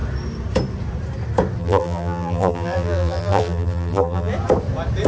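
Heavy cleaver chopping through a large fish on a wooden chopping block: about eight sharp strikes at an uneven pace.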